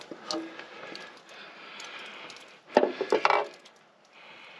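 Knocking and clattering of someone climbing a ladder set against a steel-clad wall, with a loud burst of knocks and rattles about three seconds in.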